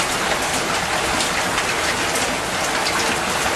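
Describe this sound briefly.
Steady rain: an even hiss of rainfall with many separate drop hits ticking over it, unchanging in strength.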